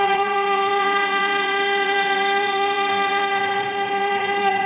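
Acctek CNC router spindle running with a steady high whine at one unchanging pitch while its bit cuts into a wood panel, with a rough cutting noise underneath.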